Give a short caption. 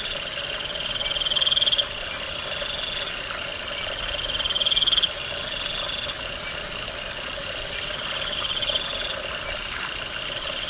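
Night-time animal calls.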